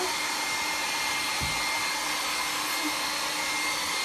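Handheld hair dryer blowing steadily on a Saint Bernard's coat: an even rushing air noise with a thin steady whine. A brief low bump about one and a half seconds in.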